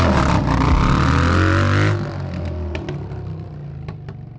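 Motorcycle engine revving hard as the bike accelerates away on dirt, its pitch climbing and dipping with the throttle; about two seconds in it drops off and fades, leaving a low rumble and a few light ticks.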